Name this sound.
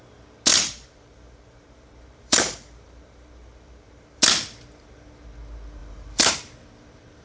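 air pistol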